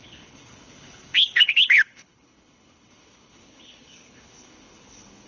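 Red-whiskered bulbul singing one short, loud phrase of a few quick warbled notes about a second in, with faint chirps around it.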